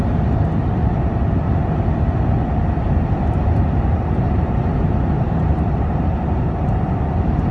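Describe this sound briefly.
Steady road and engine noise inside the cabin of a moving pickup truck.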